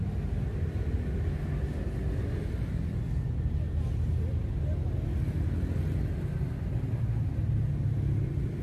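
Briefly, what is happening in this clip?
Steady low rumble of road traffic in outdoor ambience, with no distinct events.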